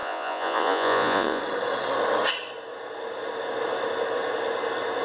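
Simulated diesel engine start-up sound from the RC bus model's Tamiya MFC-03 sound unit, played through its speaker. It comes in suddenly and loud, then about two and a half seconds in it settles to a quieter, steady idle.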